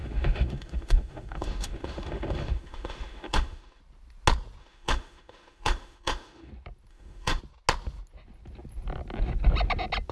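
Semi-automatic pistol firing a string of sharp shots during a timed practical-shooting stage run: two fainter cracks about a half and one and a half seconds in, then seven loud shots, mostly in quick pairs about half a second apart.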